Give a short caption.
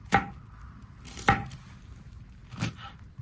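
Knife chopping food on a cutting board.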